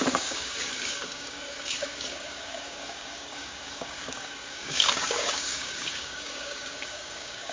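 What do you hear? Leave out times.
Soapy rinse water pouring from a portable blender jar and splashing into a stainless steel sink.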